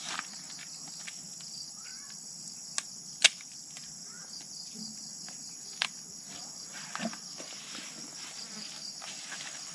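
Steady high-pitched chorus of insects, broken by a few sharp clicks, the loudest about three seconds in and another about five and a half seconds in.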